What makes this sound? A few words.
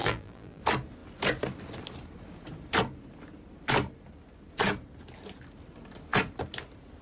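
slime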